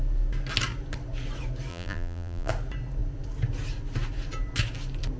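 Santoku knife cutting raw chicken breast on a plastic cutting board: a series of short, sharp cuts and taps of the blade through the meat onto the board, about eight of them, over a low steady hum.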